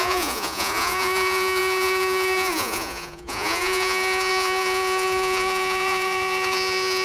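Anex electric spice grinder grinding dry-roasted whole spices in two runs. Its motor whine rises as it spins up, holds steady for about three seconds, then falls away and stops. It starts again a moment later and runs on steadily.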